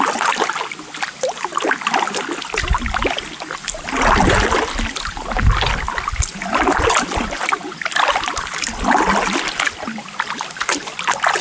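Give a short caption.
Kayak paddle strokes.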